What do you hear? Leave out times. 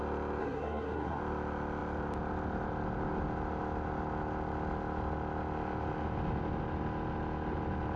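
Parsun F6 four-stroke outboard motor running at low throttle.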